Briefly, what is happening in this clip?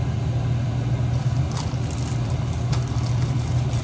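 A steady low rumble with a few faint light clicks here and there.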